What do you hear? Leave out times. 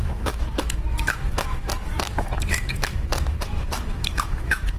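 Close-up chewing and crunching of passion fruit pulp coated in sesame seeds, many small sharp crackles from the seeds, over a steady low rumble.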